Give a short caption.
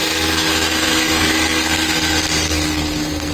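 Paramotor engine and propeller buzzing as it flies low overhead.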